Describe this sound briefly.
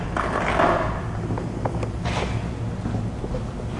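A few sharp knocks and clicks.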